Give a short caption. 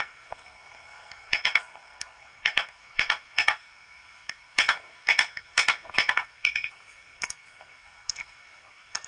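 A small metal carving tool cutting a round hub into the centre of a carved wooden wheel.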